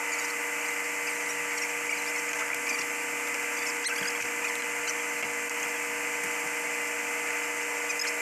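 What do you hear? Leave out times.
A steady mechanical hum made of several held tones, with scattered light knocks and clicks.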